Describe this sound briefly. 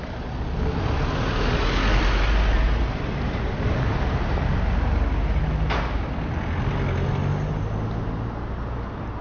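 Street traffic passing close by.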